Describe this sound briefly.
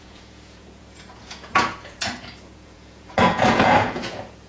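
Kitchen clatter: dishes and utensils being handled.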